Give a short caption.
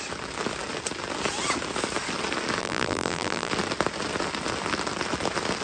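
Steady rain falling, with many individual drops ticking sharply through it.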